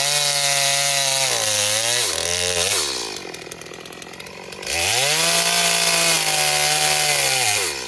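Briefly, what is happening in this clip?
Stihl MS 250 two-stroke chainsaw cutting through a firewood log at full throttle, its pitch dipping as the chain bites into the wood.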